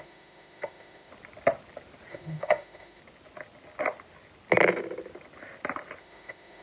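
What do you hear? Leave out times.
Small cardboard perfume box being handled and opened by hand: scattered light clicks and taps.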